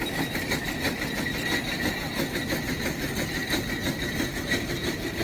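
Case 150 HP steam traction engine pulling a 24-bottom plow under load, its exhaust beating steadily in a rapid even rhythm over a heavy rumble, with a thin steady high tone above.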